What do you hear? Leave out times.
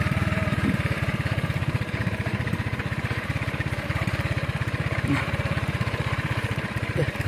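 Small motorcycle engine running as it is ridden along a rough dirt trail, easing off briefly a few times.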